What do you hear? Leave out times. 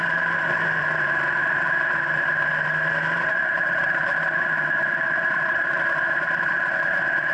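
BMW R1200GS LC's liquid-cooled 1,170 cc boxer twin running at a steady, unchanging engine speed under light load while the new bike is being run in, heard close up at the engine guard.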